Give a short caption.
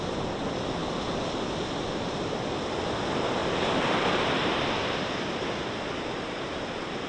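Ocean surf breaking on a sandy beach.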